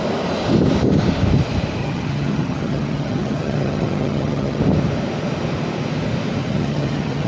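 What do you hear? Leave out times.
Steady jet-engine noise from the airport apron.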